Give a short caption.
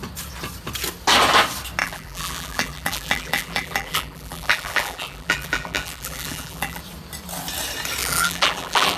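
Steel bricklaying trowel scraping and tapping on mortar and bricks: many small clinks.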